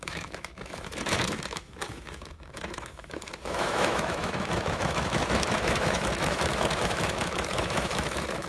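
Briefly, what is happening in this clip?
Plastic soil bag crinkling and rustling as it is handled.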